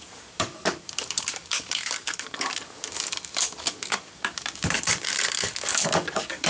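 Stiff clear plastic clamshell packaging crackling and crinkling as it is cut and pried open by hand, in an irregular run of sharp snaps and crackles that gets busier in the second half, with a couple of heavier knocks.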